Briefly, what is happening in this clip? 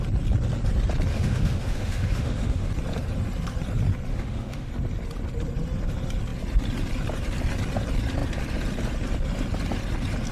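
Loud, steady rumbling and rustling from a clip-on microphone that has fallen off and hangs loose, picking up the noise of an electric off-road mobility scooter on the move along a rough track.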